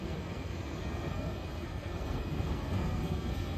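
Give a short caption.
A freight train of a locomotive and Network Rail hopper wagons approaching and passing through the station.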